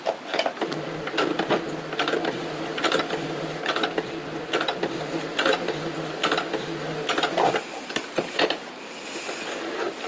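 Brother electric sewing machine stitching slowly: a faint motor hum with a regular tick of the needle a little more than once a second, stopping about seven and a half seconds in. A few scattered clicks follow as the fabric is handled.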